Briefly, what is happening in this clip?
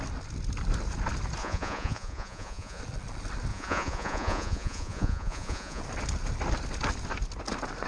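Mountain bike running fast down a dirt singletrack, heard from a camera on the bike or rider: tyres rolling over dirt and roots, with the bike rattling and clattering over the bumps and wind rumbling on the microphone.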